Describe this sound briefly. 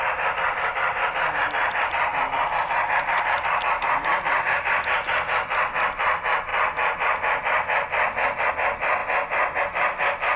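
Sound-equipped HO-scale model steam locomotive chuffing through its small onboard speaker.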